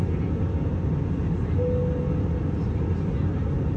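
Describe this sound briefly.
Steady low rumble inside an Airbus A319's cabin in climb: engine and airflow noise heard at a window seat over the wing.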